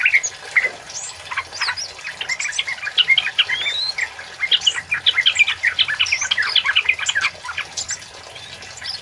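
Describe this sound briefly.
Caged male scarlet-headed flowerpecker (kemade) calling: rapid runs of sharp, high 'cit' chirps in bursts, with short pauses between runs.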